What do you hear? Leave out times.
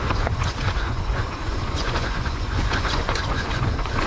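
Mountain bike riding down a dirt trail: wind buffets the microphone and the tyres run steadily over the ground, with frequent knocks and rattles over bumps.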